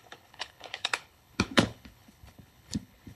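Scattered light clicks and taps of a plastic stamp ink pad case as it is handled, opened and set down on a craft mat. The loudest knock comes about halfway through.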